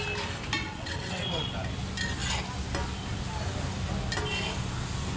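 Metal spatulas scraping and clinking on a very large flat tawa as food is stir-fried on it, with a frying sizzle under the irregular strokes.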